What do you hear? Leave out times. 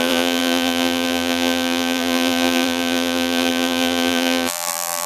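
Sandblast cabinet equipment running with a steady droning hum and hiss.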